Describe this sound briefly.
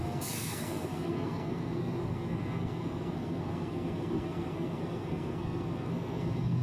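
Class 68 diesel locomotive's Caterpillar V16 engine working under power as it hauls a train slowly away.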